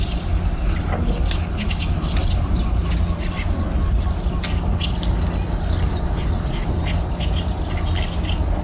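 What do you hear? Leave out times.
Steady high-pitched insect drone over a low, even rumble, with scattered short ticks and chirps.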